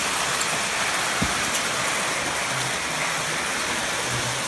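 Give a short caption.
Lionel O-gauge model trains running on FasTrack: a steady whir and rumble of the electric motors and wheels rolling on the track.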